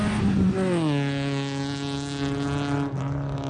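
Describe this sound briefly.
Rally car engines under hard acceleration as the cars race past, pitch climbing through the revs and dropping at gear shifts.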